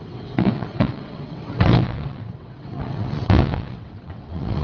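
Aerial firework shells bursting: four sharp booms, the loudest a little under two seconds in.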